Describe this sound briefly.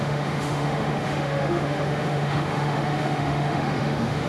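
Mazak Integrex 30 Y CNC multitasking lathe running under coolant.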